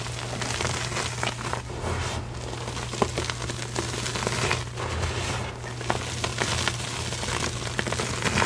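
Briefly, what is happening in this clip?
Reformed gym chalk being crushed and crumbled between bare hands.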